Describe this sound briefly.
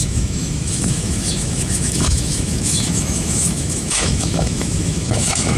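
Hands working wet glutinous rice dough in a stainless steel bowl and folding it into fresh leaves: soft squishing and leaf rustling.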